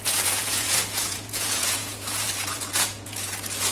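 Thin clear plastic bag crinkling as hands work it open around a mannequin head, in irregular bursts of rustling.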